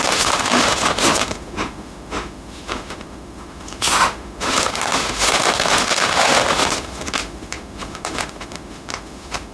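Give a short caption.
Plastic and foil snack wrappers crinkling as they are handled, in several loud bursts with scattered small crackles between, as a small foil-lined potato-snack bag is torn open.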